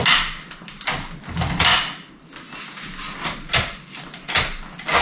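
Hard clacks and scrapes of an adjustable dumbbell's handle being pushed into its stack of weight plates in the base, two louder clacks in the first two seconds, then a few lighter knocks.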